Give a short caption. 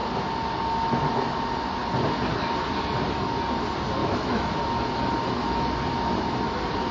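Kobe Municipal Subway 3000 series train running between stations, heard from inside a car: a steady rumble of wheels on rail with a constant high whine.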